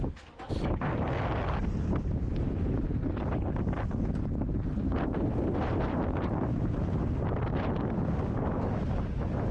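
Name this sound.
mountain bike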